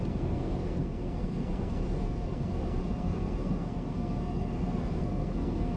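Jeep driving off-road, heard from inside the cabin: a steady rumble of engine and tyres on dirt, with a thin steady whine.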